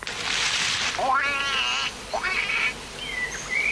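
A bird's wings flapping, then a couple of short quacking duck calls, followed by thin, high chirping whistles of small birds.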